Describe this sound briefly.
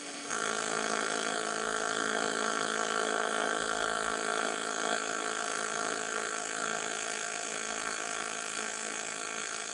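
AC TIG welding arc on aluminum, set to about 120 Hz AC with 73% negative balance.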